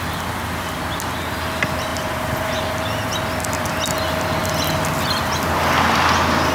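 Long-billed corella digging into dry grass and soil with its bill, making scattered small clicks and scratches. Under it runs a steady low background hum with a faint steady tone.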